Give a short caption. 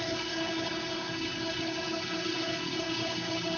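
DJI quadcopter drone's motors and propellers whining steadily in flight: a hum of several steady tones with a hiss above.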